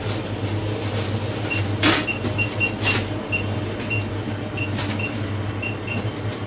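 Card payment terminal keypad beeping as its keys are pressed: about a dozen short, high beeps at uneven spacing, one per key. There are two brief rustles about one and a half and two and a half seconds in, over a low steady hum.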